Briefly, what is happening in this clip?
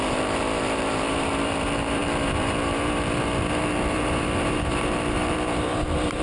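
VeloSoleX moped's small two-stroke engine running.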